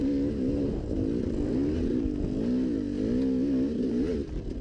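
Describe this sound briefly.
Dirt bike engine pulling hard under load up a steep climb, held at high revs with the pitch wavering as the throttle works.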